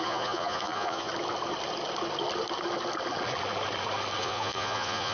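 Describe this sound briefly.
Underwater ambience heard through a diving camera's housing: a steady watery hiss with many faint scattered clicks.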